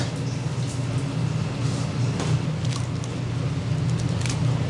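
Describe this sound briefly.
Water splashing and a few short clatters as a live fish is scooped out of a restaurant fish tank with a hand net, over a steady low hum.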